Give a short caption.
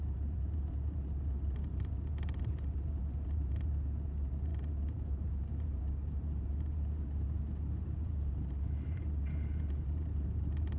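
Steady low rumble of a car on the move, engine and road noise.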